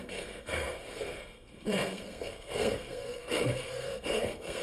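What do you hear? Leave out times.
Irregular crunching, knocks and clatter from footsteps over broken plaster and debris, together with handling noise from the jostled handheld camera.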